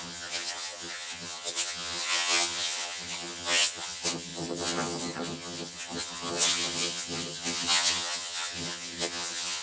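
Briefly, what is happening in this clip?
Sea water sloshing and splashing against a sit-on-top sailing kayak's hull, with irregular sharp splashes from a hooked fish thrashing at the surface alongside.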